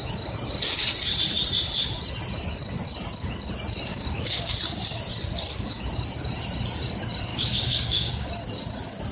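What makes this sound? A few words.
insect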